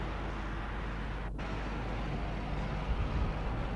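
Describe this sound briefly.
Outdoor street and traffic noise on an old news-film soundtrack: a steady hiss with a low hum, broken by brief dropouts at the shot changes.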